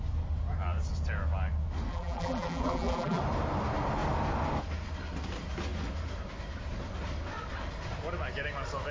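Passenger train carriage running: a steady low rumble of wheels on rails throughout. From about two seconds in, a louder rush of wheel and track noise comes in through an opened connecting door and cuts off suddenly near five seconds.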